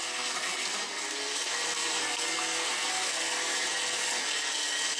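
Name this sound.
tractor engine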